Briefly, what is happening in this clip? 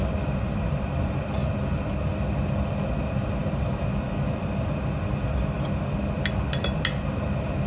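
A metal fork clinking against a ceramic plate and a stainless steel mixing bowl while dishing out shredded cabbage salad: scattered sharp clinks.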